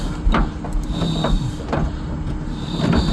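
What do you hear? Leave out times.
Scattered sharp plastic clicks and knocks from hands working the license-plate light housing into its opening in the car's trunk lid.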